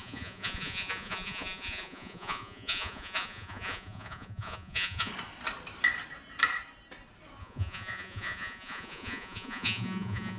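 Hand tools working on bolts and metal parts: a socket ratchet clicking, with irregular clinks and knocks of metal on metal. A brief low hum comes about nine and a half seconds in.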